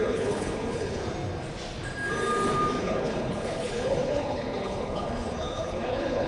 Tunel underground rail, Istanbul
a small one car train runs up and down the main hill in Beyoglu